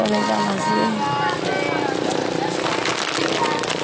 Maha Gandar Yone St, Mandalay, Myanmar (Birma) - little nuns go for alms
little nuns, orphan girls, go for alms near the big Mahagandayon monestary. people give food and money for them.